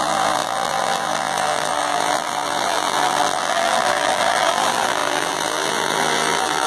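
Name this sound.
RC car engine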